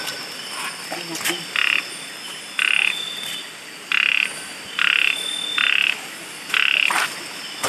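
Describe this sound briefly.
Frogs calling.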